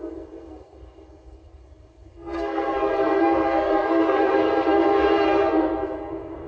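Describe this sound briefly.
Diesel freight locomotive's air horn sounding the grade-crossing signal, long, long, short, long, as the train approaches a road crossing.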